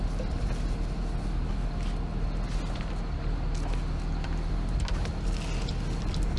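Tractor engine running steadily close by as it works a cable plough, with a few light clicks.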